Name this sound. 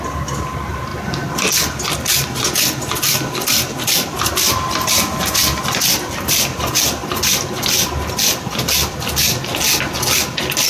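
spray bottle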